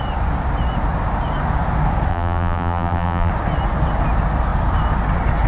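A bird calls in short chirps, one every second or so, over a low steady rumble.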